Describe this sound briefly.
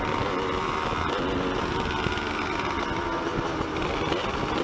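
Agrale 27.5's 190 cc two-stroke single-cylinder engine under way, its pitch rising and falling repeatedly as the throttle opens and closes through the gears, over wind and road noise.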